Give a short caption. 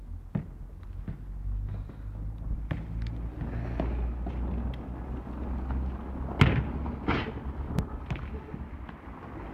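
A football being kicked.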